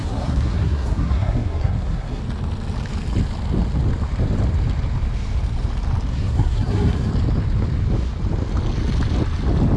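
Steady low wind rumble buffeting the microphone over open sea, with the wash of choppy water.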